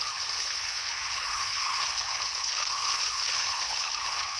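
Cloth banner flapping in the wind: a steady hiss with irregular crackling snaps of the fabric, cutting off suddenly at the end.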